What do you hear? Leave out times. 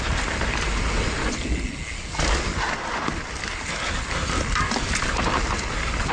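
Mountain bike rolling fast down a dirt trail: wind buffeting the camera microphone and tyre rumble, broken by frequent knocks and rattles from the bike over bumps.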